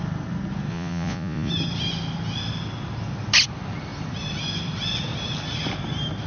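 Short, high-pitched animal calls repeated in two runs, each call rising and falling. A single sharp knock comes just before three and a half seconds in, over a low steady hum.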